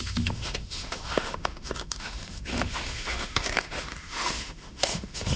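Cardboard packaging handled by hand: a sticker seal lifted and an inner box slid out of its card sleeve, with rustling and scraping of card and many small clicks.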